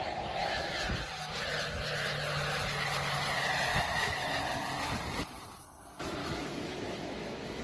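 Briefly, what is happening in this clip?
Pilatus PC-12 single-engine turboprop landing: its PT6A turbine and propeller give a loud steady drone as it passes over the runway, touches down and rolls out.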